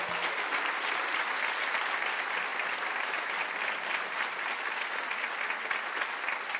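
Live audience applauding: dense, steady clapping.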